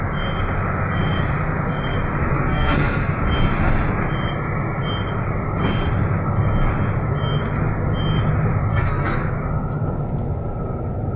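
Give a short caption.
City bus engine and road noise heard from inside the bus.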